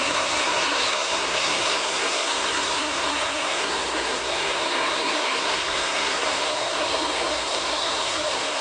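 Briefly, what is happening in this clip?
NutriBullet blender motor running steadily at full speed, puréeing apple pieces with pineapple juice: a loud, even whine with a few steady tones over a rushing noise.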